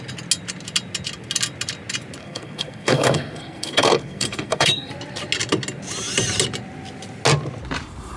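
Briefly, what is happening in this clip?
Scattered clinks and knocks of metal: aluminium truck-rack parts, bolts and fittings being handled and fitted together, with a few louder knocks.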